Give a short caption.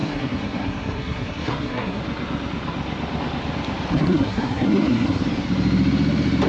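2018 Triumph Street Scrambler's 900 cc parallel-twin engine running through a Vance & Hines exhaust as the bike is ridden, the note rising and falling with the throttle. A few short sharp cracks stand out over the engine.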